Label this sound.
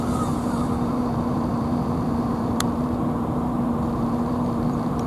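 machinery hum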